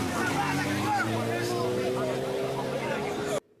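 Car engine at a drag strip, its pitch climbing slowly and steadily, with crowd voices in the background; it cuts off suddenly near the end.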